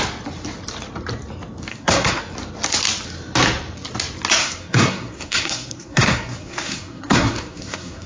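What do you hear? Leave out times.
A plastic water bottle being flipped and landing on a kitchen countertop again and again.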